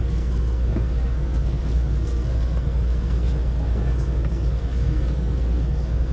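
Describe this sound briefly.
Metro train running, heard from inside the passenger car: a steady low rumble with a constant hum over it.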